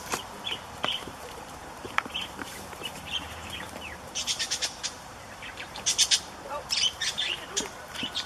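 Small birds chirping in short high calls, with bursts of rapid sharp clicks, the loudest cluster about five and a half seconds in.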